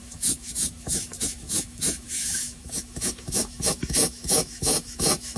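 Pencil sketching short curved strokes on paper, lifted between strokes, at about two or three quick scratches a second, with one longer stroke about halfway through.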